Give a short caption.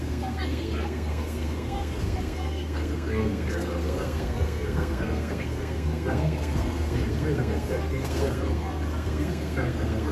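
Steady low engine drone of a sightseeing cruise boat under way, with people's voices talking indistinctly over it.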